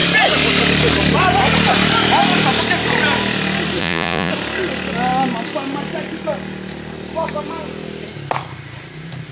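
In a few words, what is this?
motorcycle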